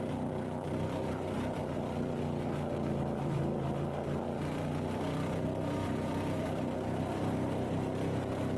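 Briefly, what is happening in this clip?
Ford F-150 pickup's engine held at high revs, steady and loud, as the truck churns wide open through a deep mud bog with its tires spinning and throwing mud.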